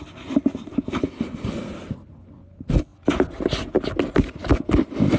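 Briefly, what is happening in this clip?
A cat scratching and scraping at cardboard right up against the phone: an irregular run of scrapes and sharp clicks.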